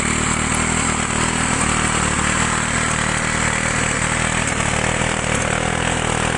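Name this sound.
tiller engine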